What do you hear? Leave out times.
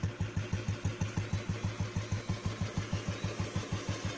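Royal Enfield Bullet 350's single-cylinder four-stroke engine idling.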